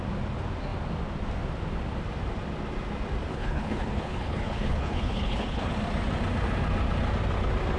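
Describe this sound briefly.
City street traffic: a steady rumble of cars and buses running past, with indistinct voices of passersby.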